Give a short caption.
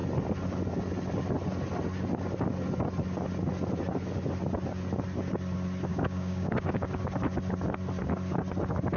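An open fibreglass boat's motor running at a constant speed, a steady low drone, with water rushing along the hull and wind on the microphone.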